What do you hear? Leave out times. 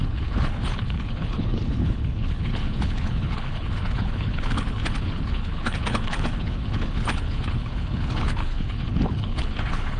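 Wind buffeting the microphone over the rolling noise of an e-mountain bike's tyres on a dirt trail, with frequent short rattles and knocks from the bike jolting over bumps.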